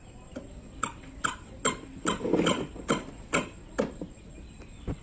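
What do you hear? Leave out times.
Steady high chirring of crickets throughout, with sharp clacks and gravel crunches from a plastic ride-on toy excavator's digger arm and bucket working the gravel.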